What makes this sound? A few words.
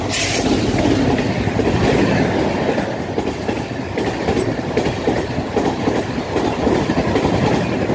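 train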